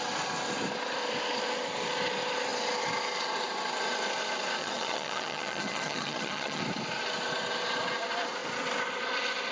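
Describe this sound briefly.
A Eurocopter EC135 twin-turbine helicopter runs loud and steady, with turbine whine and rotor noise, as it lifts off and climbs away.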